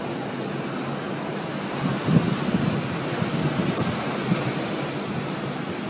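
Strong storm wind under a nearby tornado, rushing steadily and buffeting the microphone, with heavier gusts about one and a half seconds in.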